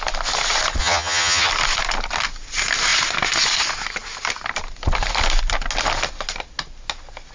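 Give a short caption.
Sheets of aged, stiff collage paper being handled, lifted and turned over: rustling and crinkling in irregular stretches with a few short lulls.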